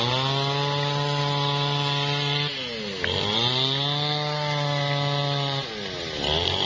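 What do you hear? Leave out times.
New West 628 two-stroke chainsaw cutting through a felled angsana trunk.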